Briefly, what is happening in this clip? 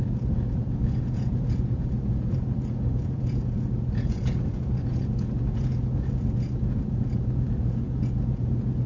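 Steady low drone of a Chevy Avalanche's V8 engine and road noise heard inside the cab while cruising at an even speed.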